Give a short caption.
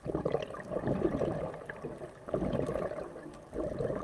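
Scuba breathing heard underwater.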